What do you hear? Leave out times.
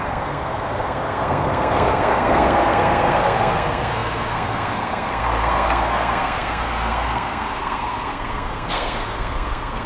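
Tram running on its rails, heard from on board.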